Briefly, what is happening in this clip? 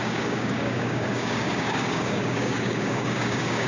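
Steady outdoor background noise: an even, low hiss with a faint low hum and no distinct events.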